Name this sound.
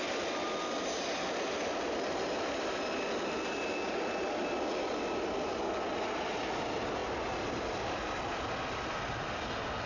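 jet engine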